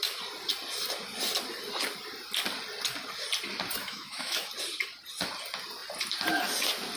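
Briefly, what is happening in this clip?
People chewing rice and chicken curry close to the microphone.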